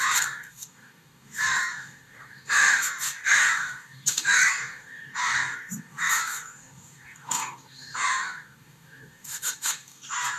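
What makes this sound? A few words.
crow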